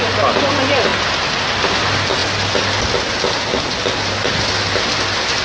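Heavy rain falling steadily, with a low electrical hum from a short-circuit arc on a 10 kV power-line pole that comes and goes and stops about four and a half seconds in.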